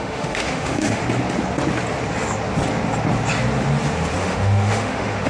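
Grappling bodies scuffling and shifting on vinyl gym mats and against a padded wall, with a few short, sharp knocks and slaps, over a steady low hum.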